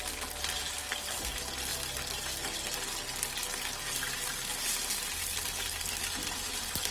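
Marinated chicken pieces shallow-frying in hot oil in a small wok, turned to cook the other side: a steady sizzle with fine crackling.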